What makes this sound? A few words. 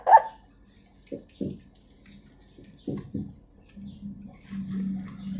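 running water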